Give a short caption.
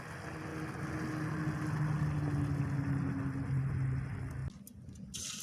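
Pieces of fish sizzling and crackling as they fry in hot oil in an aluminium pot over a wood fire.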